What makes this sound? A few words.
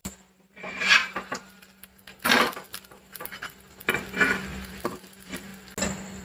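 spatula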